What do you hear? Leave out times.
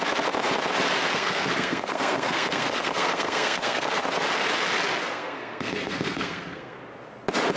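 Cake fireworks firing a dense, continuous barrage of launches and crackling bursts.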